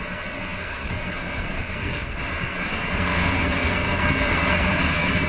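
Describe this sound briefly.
Skis sliding down a groomed piste.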